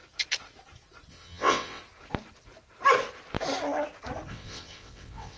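A dog gives a few short barks, the loudest about three seconds in, with a few faint clicks like a metal food bowl being knocked.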